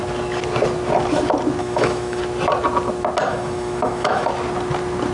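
Scattered light clicks and taps of hands handling the deadbolt's metal mounting plate and wiring, about ten in all, over a faint steady hum.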